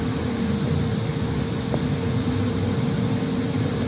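Steady background hiss with a faint steady hum, and a faint click about two seconds in.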